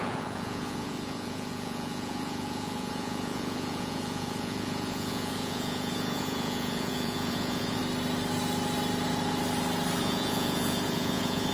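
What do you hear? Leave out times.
Silo corrugated sheet roll forming machine running steadily, a continuous hum with several steady tones as the steel sheet is fed through the forming rollers.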